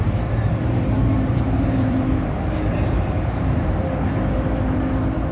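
Outdoor city riverside ambience: a steady low engine hum under a constant wash of background noise, with a few faint clicks.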